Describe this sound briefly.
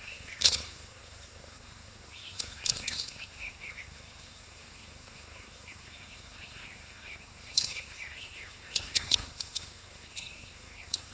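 Assorted wild birds chirping and twittering in short scattered calls, with a few sharp clicks.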